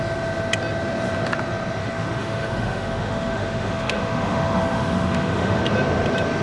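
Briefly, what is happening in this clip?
Steady machine hum with two constant tones, and a few short, light clicks spread through it as keys are pressed on an NCR cash machine's keypad to enter the PIN and the amount.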